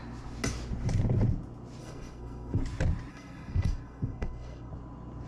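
Handling noise from a camera being picked up and repositioned: a string of knocks and bumps, about six, over a few seconds.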